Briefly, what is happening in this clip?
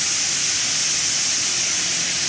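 Heavy rain falling in a steady hiss, mixed with the hiss of traffic driving along a wet, waterlogged road.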